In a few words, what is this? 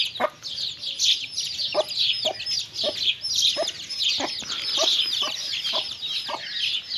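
chicken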